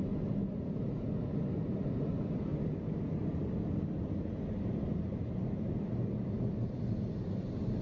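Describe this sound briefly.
Belanger air-cannon dryers of an automatic car wash blowing, a loud steady roar heard from inside the car.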